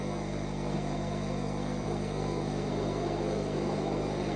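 Steady hum of an aquarium air pump (aerator) running, pushing air through airline into two upturned soda-bottle brine shrimp hatcheries.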